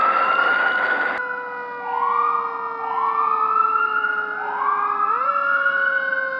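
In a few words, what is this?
siren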